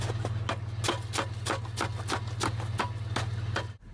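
Footsteps crunching on packed snow, about three steps a second, over the steady low hum of the truck's idling engine.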